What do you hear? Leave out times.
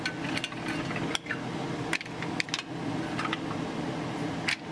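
Onions sizzling in a frying pan.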